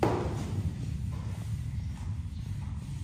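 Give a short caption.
Broom bristles brushing against a ceiling, sweeping off cobwebs.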